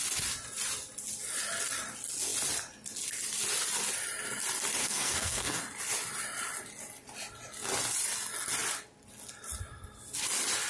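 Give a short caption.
Plastic bubble wrap crinkling and rustling in irregular bursts as a stone is unwrapped from it by hand.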